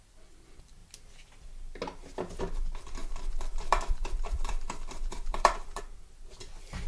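Small 2 mm hex screwdriver turning screws into a thin metal amplifier enclosure, with gloved hands handling the case. After a quiet start, a run of small clicks and scratchy ticks begins about two seconds in and stops shortly before the end.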